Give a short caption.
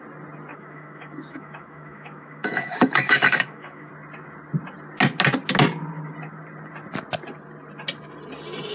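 Cylinder phonograph being handled: clicks and clatter as a Blue Amberol cylinder is fitted on the mandrel and the mechanism is set, including a few sharp loud clicks.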